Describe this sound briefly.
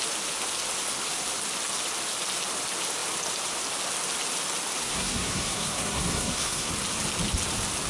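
Steady rain falling.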